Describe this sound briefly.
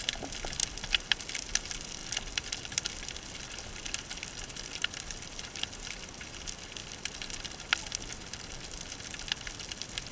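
Underwater ambience through an action camera's housing.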